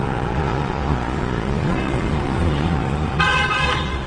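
Steady low background rumble, with one short, steady pitched toot about three and a half seconds in.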